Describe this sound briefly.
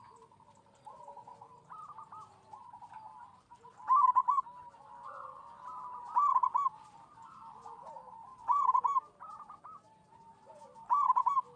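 Zebra doves (perkutut) cooing.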